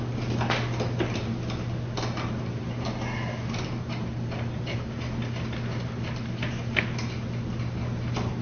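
Screws being driven by hand with a screwdriver into a metal ceiling electrical box, making irregular clicks and scraping ticks. A steady low hum runs underneath.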